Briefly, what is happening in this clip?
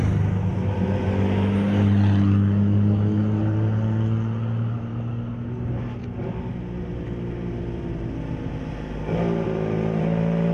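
Engines of vintage racing cars running as the cars drive past one after another, revs rising and falling.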